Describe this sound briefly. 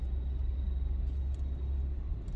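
Inside a moving car: steady low rumble of engine and tyres on wet road.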